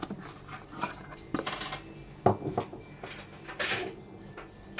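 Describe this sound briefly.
Hands handling a cardboard phone box and its accessories, lifting a plastic wall charger and coiled cable out of the insert tray and setting them down on a table.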